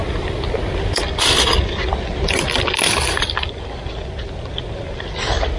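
A few crisp crunches and snaps from hands handling a cluster of mushrooms among dry fallen leaves. There are two short groups, about a second in and around three seconds in, then it goes quieter.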